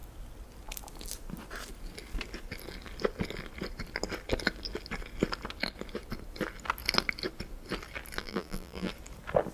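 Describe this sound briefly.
Close-miked chewing of a mouthful of soft chocolate layer cake: irregular wet mouth clicks and smacks.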